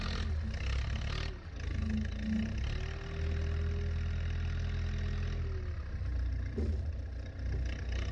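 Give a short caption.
A 1979 Allis-Chalmers 715B backhoe's diesel engine runs steadily while its front loader bucket pushes snow.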